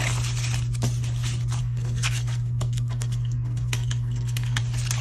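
Paper dollar bills being counted by hand: irregular crisp flicks and rustles of the notes, over a steady low hum.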